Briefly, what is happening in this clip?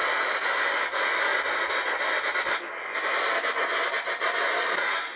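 Spirit box radio sweeping through stations.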